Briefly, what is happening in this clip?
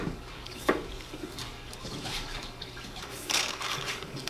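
A small bowl scooping soaked sticky rice out of its purple soaking water in a plastic basin, with a string of wet scrapes and splashes. The wet rice is tipped into a woven bamboo steamer basket.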